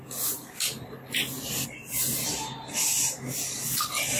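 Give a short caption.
Close-up eating sounds of someone chewing a piece of braised corn on the cob.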